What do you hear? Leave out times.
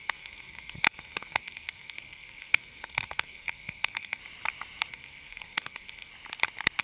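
Heavy rain striking the camera as a dense run of sharp, irregular taps, over a steady hiss of downpour and running floodwater.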